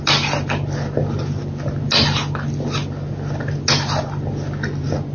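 A person chewing food with her mouth closed, with three short sharp mouth-and-nose noises about two seconds apart over a steady low room hum.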